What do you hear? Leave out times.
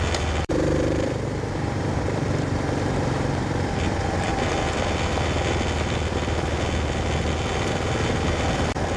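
Kawasaki KLR650's single-cylinder four-stroke engine running steadily while the motorcycle rides along a dirt road.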